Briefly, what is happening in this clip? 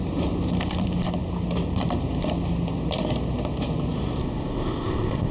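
Clear plastic blister packaging crackling and clicking as small accessories are pried out of it by hand: an irregular string of sharp clicks and crinkles.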